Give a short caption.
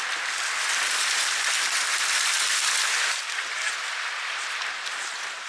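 Water splashing as a retriever dog wades and swims through choppy lake water carrying a duck, over a steady hiss of wind and waves.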